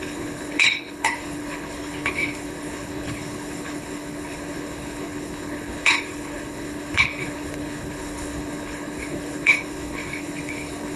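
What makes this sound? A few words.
cutlery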